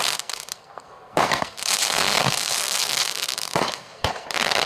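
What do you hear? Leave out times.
Consumer firework compound cake firing.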